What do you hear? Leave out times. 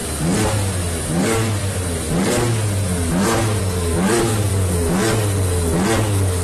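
BMW F80 M3's twin-turbo straight-six, tuned to Stage 1, revved through an Armytrix cat-back valvetronic exhaust.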